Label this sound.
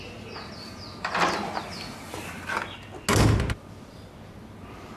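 door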